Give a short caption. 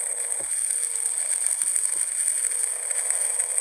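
Stick-welding arc burning steadily on a 3/32-inch 6013 electrode, a continuous crackling hiss as the rod is dragged along to deposit a horizontal bead.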